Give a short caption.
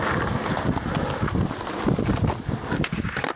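Skateboard wheels rolling over asphalt.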